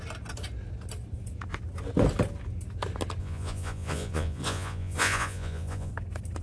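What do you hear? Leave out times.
Cattle at their grain feed: scattered clinks and knocks against feed tubs and fittings.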